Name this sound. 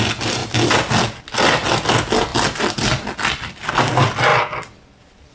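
bread knife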